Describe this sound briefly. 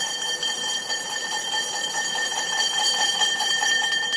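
Metal lathe turning a Mercedes W124 'Gullideckel' alloy wheel centre. During cutting passes the work rings with several steady high-pitched tones over a fine rapid ticking.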